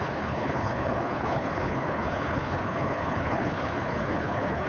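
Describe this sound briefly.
Wire-drawing machinery running: a loud, steady industrial noise with a constant whine that does not change.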